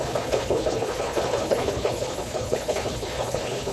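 Chicken frying in hot oil: a steady, dense crackling sizzle.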